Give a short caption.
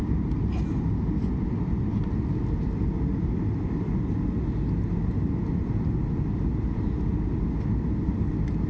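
Steady low roar of an airliner's engines and rushing air heard inside the passenger cabin on the descent to landing, with a faint steady tone above it.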